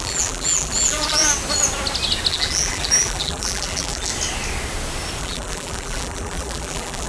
Forêt de la Roche Merveilleuse, Réunion - 20181205 120044 lg78rvsa0466 ambiance sonore CILAOS MATARUM
04:56 tec tec mouche, merle-maurice (loin)
08:20 passage hélicoptère de type robinson, exemple à isoler et à mettre à part dans les exemple de nuisances anormales.
les oiseaux chantent plus fort sur le moment mais ensuite s'arrêtent
13:28 nouveau passage hélicoptère
24:08 hélico plus loin
Il s'agit d'un petit robinson de couleur blanche.
28:39 retour calme.
Cet enregistrement est l'occasion de mesurer l'émergence acoustique
5 December 2018